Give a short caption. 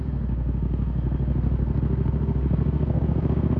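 2018 Yamaha MT-07's 689 cc parallel-twin engine through an Akrapovic carbon full exhaust with the dB killer removed.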